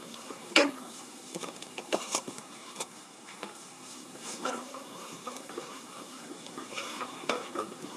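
Wooden spoon stirring a milk sauce in a nonstick pan, scraping the bottom and knocking against the pan in irregular clacks, the loudest about half a second in. The stirring pauses for a moment midway while the spoon rests in the pan, then starts again.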